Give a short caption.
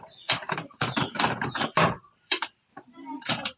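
Hand screwdriver driving a screw into a plastic switch board cover plate.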